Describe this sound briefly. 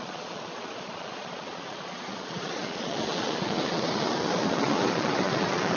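Ocean surf breaking and washing up over the sand, its rush swelling and fading in two long surges.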